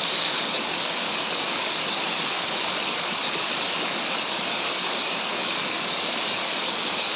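Waterfall pouring down a rock face onto boulders: a steady, unbroken rush of falling water.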